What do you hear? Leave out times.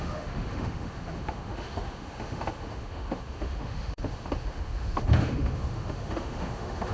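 Narrow-gauge train running on the Durango and Silverton line: a steady low rumble with irregular clicks and knocks of wheels over rail joints.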